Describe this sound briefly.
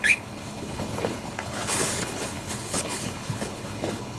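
Maltese puppy scrabbling on cardboard and carpet as it clambers out of its box.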